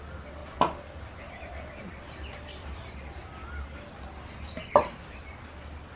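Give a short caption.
Paper cups being flipped and landing on a tabletop.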